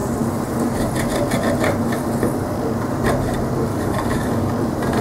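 Soldering iron tip working a large blob of molten solder over a DIP chip's row of pins: a faint, steady hiss with a few soft ticks and light scraping.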